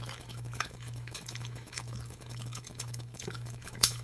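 Close-miked eating: chewing and crunching with many small crackles and one sharp crack about three and a half seconds in, over a steady low hum.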